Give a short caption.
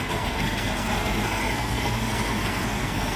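Diesel engine of a tractor-mounted Standard TSC-513 combine harvester running steadily under load as the machine drives through deep mud.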